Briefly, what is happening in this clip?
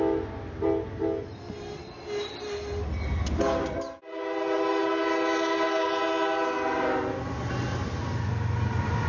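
Diesel locomotive horns blowing a chord, repeated in several spells of short and long blasts, over the low rumble of moving trains.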